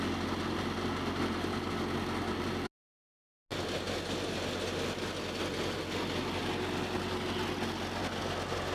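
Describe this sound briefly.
Engine-driven chickpea thresher running steadily while chickpea plants are fed into it: a constant, loud mechanical drone.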